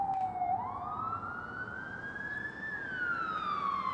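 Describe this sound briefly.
Ambulance siren on a slow wail: the pitch climbs quickly.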